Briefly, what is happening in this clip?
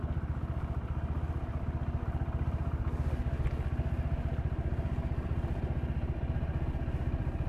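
Motorcycle engine running as the bike is ridden, with a steady drone.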